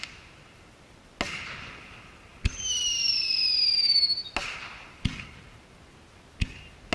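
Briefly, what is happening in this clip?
Aerial firework shells bursting.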